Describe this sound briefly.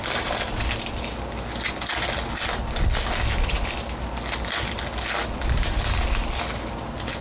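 Foil trading-card packs being torn open and crinkled by hand: faint, irregular crinkles and rips, with a few soft low thumps from handling.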